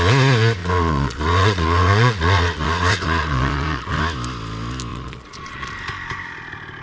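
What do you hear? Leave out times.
A 2001 Honda CR250R single-cylinder two-stroke engine revving hard on a steep hill climb.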